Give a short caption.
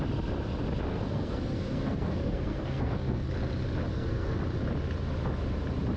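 Motorcycle under way at a steady pace, its engine running evenly under a constant rush of wind over the on-board microphone.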